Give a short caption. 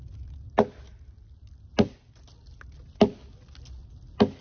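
Steel hatchet head (Nedfoss 15-inch camp hatchet) chopping into a dry, very hard log.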